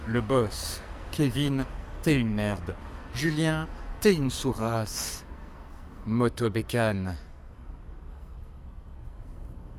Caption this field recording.
Recording of the RER trains driving on the bridge just above. Just after, I read the very stupid things written on the walls, as a completely wacky poem.